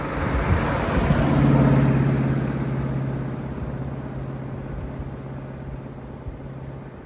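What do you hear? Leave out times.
1933 Auburn Boattail Speedster's Lycoming straight-eight engine running as the car drives past.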